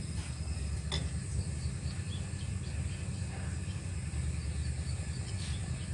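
Spicy fish stew simmering in a frying pan over a portable butane gas stove: a steady low rumble from the burner flame with faint bubbling, and a single sharp click about half a second in.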